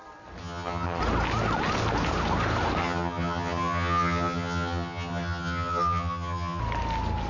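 City street noise with a steady low traffic rumble, cutting in about half a second in, with a flurry of quick high chirps, then a police siren wailing: one slow rise and long fall, starting to rise again near the end.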